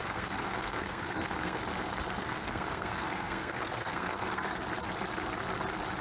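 Chicken, mushroom and pepper sauté simmering in its own juice in a frying pan over medium heat: a steady sizzle with a couple of faint pops.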